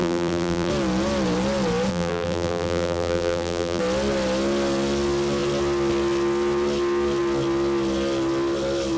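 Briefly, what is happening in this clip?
A 4x4 pulling pickup truck's engine running loud at full throttle as it drags the pulling sled.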